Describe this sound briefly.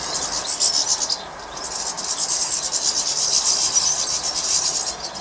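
A flock of European goldfinches twittering: a continuous high-pitched tinkling chatter from many birds at once, with short lulls.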